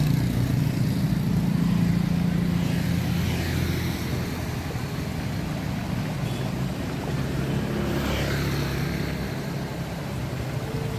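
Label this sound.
vehicle engine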